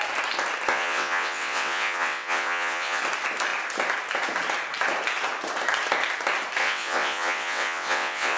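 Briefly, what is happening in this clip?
Audience applauding: dense, steady clapping from a room full of listeners.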